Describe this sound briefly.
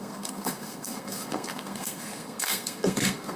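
Sticky tape being handled, torn and pressed down onto construction paper wrapped around a cardboard tube: scattered sharp clicks and crackles.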